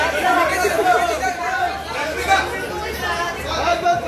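Chatter of several people talking over one another in a large hall, over a low steady hum.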